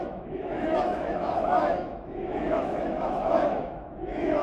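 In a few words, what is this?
crowd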